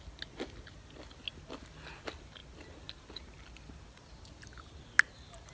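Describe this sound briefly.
Close-up crunching and chewing of a chocolate-coated biscuit stick (Snaxels Choc Stix).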